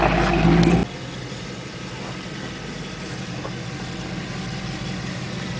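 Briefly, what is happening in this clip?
Carbureted AMC 401 V8 of a 1974 Jeep Cherokee running close by, loud, with the throttle rising and falling and several brief dips.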